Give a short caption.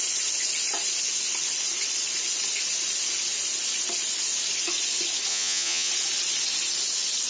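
Bottle gourd leaf-wrapped chicken parcels sizzling steadily in oil in an aluminium frying pan as they finish cooking, with a few light taps of a metal spatula against the pan.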